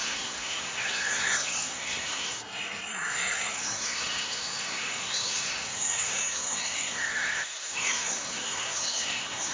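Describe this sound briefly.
Outdoor birdsong ambience: many small birds chirping high and fast.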